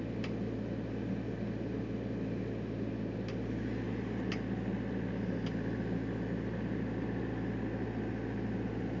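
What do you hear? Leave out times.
Bobcat E63 compact excavator's diesel engine running steadily under hydraulic load as the boom is angled, with a thin high whine over the engine note. Sharp clicks and knocks come at scattered moments.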